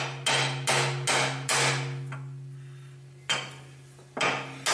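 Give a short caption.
Hammer tapping a flat metal plate laid over a new shaft seal, driving the seal into the compressor's seal housing.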